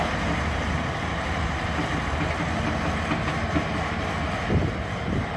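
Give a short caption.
Diesel engine of a 1985 Liebherr 932 tracked excavator running steadily at idle.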